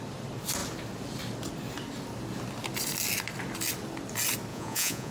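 Two clicks of coloured pencils knocking together, then about five short rasping turns of a coloured pencil in a small handheld pencil sharpener.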